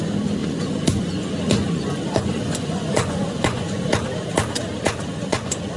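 Hammer strikes on red-hot leaf-spring steel on a block anvil: sharp, ringing blows, about a dozen of them at roughly two a second, unevenly spaced.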